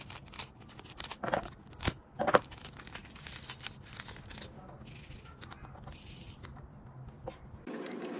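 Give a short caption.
A small plastic zip-lock bag of diamond-painting drills is handled and opened, crinkling and rustling with a few sharp crackles.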